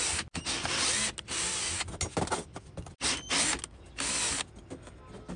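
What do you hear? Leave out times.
Cordless drill running in repeated short bursts, driving an M5 tap into pre-drilled holes in a steel tube through a wooden tapping guide. Scattered clicks and knocks from setting the jig in place come first.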